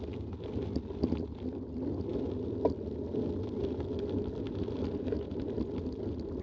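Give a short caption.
Mountain bike riding along a gravel path: a steady rush of wind on the microphone mixed with tyre rumble over gravel, with scattered small clicks and rattles.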